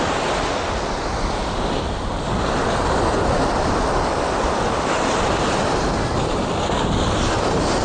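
Small sea waves breaking on a sandy beach and washing up the shore, the surf swelling louder twice.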